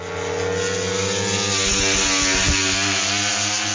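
Motorcycle engine running at high, steady revs, its pitch sinking slightly, with a few brief low thuds about two seconds in.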